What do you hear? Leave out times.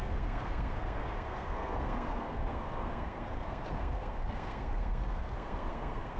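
Wind rushing over the microphone and tyres rolling on asphalt as a Trottibike scooter coasts along a road, a steady low rumble.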